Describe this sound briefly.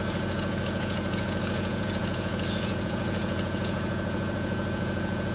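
A steady hum with several fixed pitches runs throughout. A wire whisk stirs flour into batter in a glass bowl.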